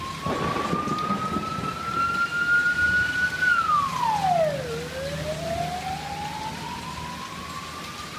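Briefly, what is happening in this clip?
An emergency vehicle siren sounding through heavy rain.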